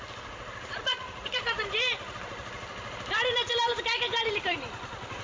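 Small motorcycle engine running at low speed, a steady low hum under everything, while a high-pitched voice calls out twice, about half a second in and again past the middle.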